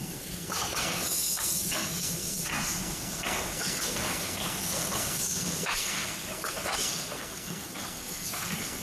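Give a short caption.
Wooden pallet nailing machine at work: many sharp knocks from its pneumatic nailing heads and from wooden boards being dropped into the jig, with bursts of air hiss.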